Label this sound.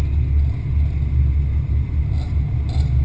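ATV engine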